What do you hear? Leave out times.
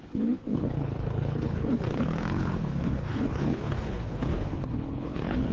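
Dirt bike engines revving up and down hard and constantly changing pitch, the nearest bike loudest with others overlapping, as they climb a rough trail.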